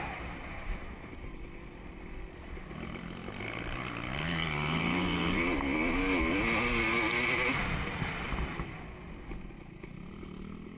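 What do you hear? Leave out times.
Off-road motorcycle engine heard from the rider's camera, revving up and falling back again and again as the throttle is opened and closed.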